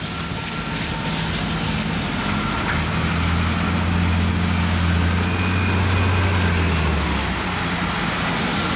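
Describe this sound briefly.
Gillig BRT transit bus driving off through a wet intersection.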